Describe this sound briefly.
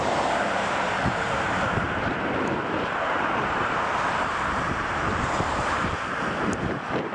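Boeing 767 airliner's twin turbofan engines passing low overhead on final approach.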